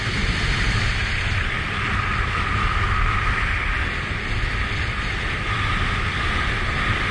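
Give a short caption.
Wind rushing over the microphone of a camera carried by a downhill skier, mixed with the hiss of skis sliding on packed snow.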